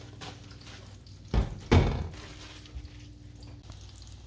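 Panko-breaded yellowtail kingfish pieces sizzling in shallow oil in a frying pan, with two loud knocks close together about one and a half seconds in.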